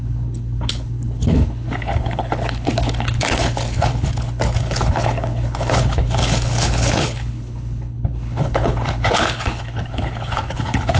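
Plastic wrap crinkling and tearing in irregular bursts as a trading-card blaster box is unwrapped and opened by hand, over a steady low hum.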